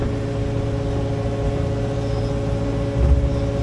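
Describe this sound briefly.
Kubota 080 excavator's diesel engine running steadily, with a few knocks.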